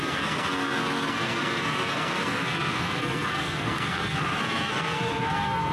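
A field of motocross bikes held on the start line, their engines revving together in a dense, steady din, with single engines blipping up and down above it.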